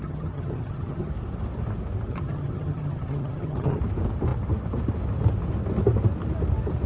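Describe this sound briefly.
Jaw crusher crushing stone: a steady low rumble with scattered sharp cracks of breaking rock.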